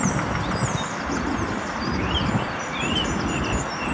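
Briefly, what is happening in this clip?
Diesel lorry engine running steadily at low revs, with birds chirping and whistling over it.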